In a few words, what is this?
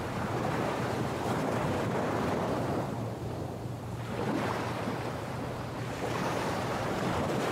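ocean waves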